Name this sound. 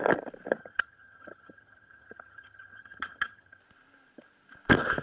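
paintball marker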